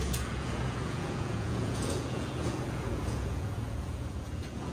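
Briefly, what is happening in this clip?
Steady low rumble, like vehicles passing outside, with faint voices and a few sharp clicks of metal being handled.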